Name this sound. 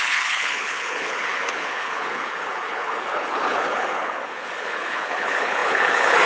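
bus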